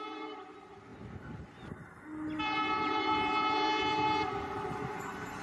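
Indian Railways WDM-3A diesel locomotive sounding its multi-tone horn twice as the train approaches. The first blast fades within about two seconds. The second, louder and longer one starts about two and a half seconds in, with the rumble of the engine and train running underneath.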